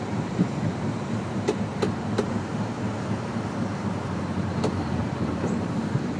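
Car driving along, heard from inside the cabin: a steady low road and engine noise, with a few short clicks, three close together about one and a half seconds in.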